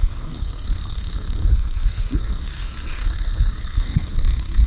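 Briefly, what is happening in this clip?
Steady high-pitched chorus of calling insects, an unbroken trill, over low irregular rumbling and thumps on the microphone.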